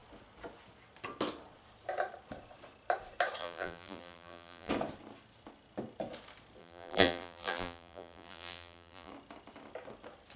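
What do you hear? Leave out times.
Irregular clicks, knocks and clatter of hard plastic parts being handled, as a plastic wheel is fitted onto the metal axle of a children's ride-on toy car.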